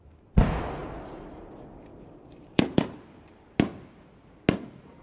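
Large aerial firework shells (shakudama) bursting: one deep boom about half a second in, the loudest, with a long rolling echo dying away over the next two seconds, then several sharp bangs of further shells, two in quick succession.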